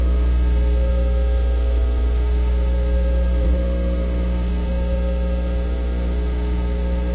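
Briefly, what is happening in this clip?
Steady electrical mains hum with a ladder of steady overtones.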